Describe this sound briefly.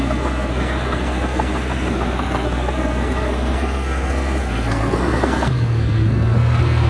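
Heavy diesel engines of earthmoving machinery running.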